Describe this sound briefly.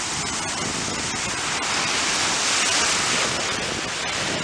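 Surf washing in and out over a wet shell-gravel beach, the hiss swelling and easing with each wave, over a low rumble of wind on the microphone.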